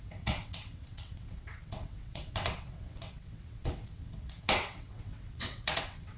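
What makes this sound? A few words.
wood fire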